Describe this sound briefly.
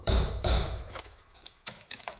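Wooden knocks and taps as tapered wood shims are worked in around a prehung exterior door's jamb, with two quick runs of tapping early on. Later come a few sharper thunks as the door is pushed shut against its jamb and weatherstrip.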